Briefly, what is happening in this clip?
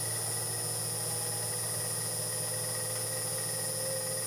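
Home-built CNC milling machine milling the profile of an engine cam with an end mill: steady machine noise with a high whine.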